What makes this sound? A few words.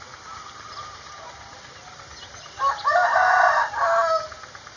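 rooster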